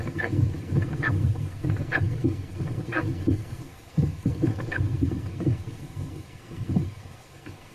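Water sloshing and slapping against a plastic fishing kayak's hull, with irregular short sharp ticks about once a second; quieter in the second half.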